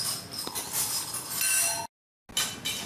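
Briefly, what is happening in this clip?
A metal spoon clinking and scraping against a ceramic plate of mashed food, several sharp clinks with a short ring.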